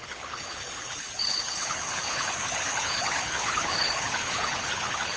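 Steady trickling, running water noise. It rises in from silence at the start and carries faint short high tones that recur every second or so.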